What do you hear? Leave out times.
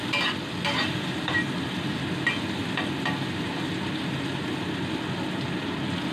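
Salted pork belly and garlic leaves sizzling in hot oil in a pan while a spatula stirs them, with frequent short scrapes and taps of the spatula against the pan.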